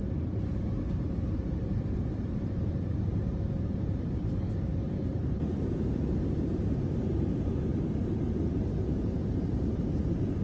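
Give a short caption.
Steady low rumble of an Airbus A320neo's engines and airflow heard inside the cabin in the climb-out after takeoff.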